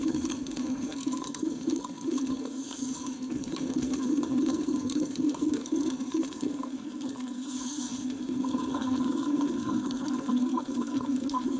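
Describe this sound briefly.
Underwater ambience.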